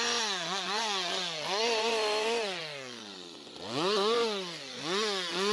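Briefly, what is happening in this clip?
Husqvarna 560 XP two-stroke chainsaw cutting fallen logs and branches: the engine revs up to full speed for each short cut and drops back between cuts, a dozen or so times in quick succession.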